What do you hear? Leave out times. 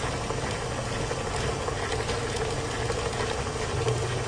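Electric stand mixer running steadily, its flat paddle beating butter and eggs in a stainless steel bowl, with a few faint clicks.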